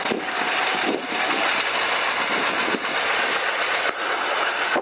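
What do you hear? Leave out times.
Piper PA-12 Super Cruiser's propeller engine running as the tail-wheel plane rolls on a grass strip, with a steady rush of wind on the wing-strut microphone. A few brief knocks from the ground roll come through it.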